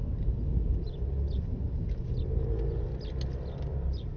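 Ultralight camp chairs being taken apart, with light clicks and rattles from the frame poles as they are pulled free. Under this runs a steady low outdoor rumble, with a few short high chirps.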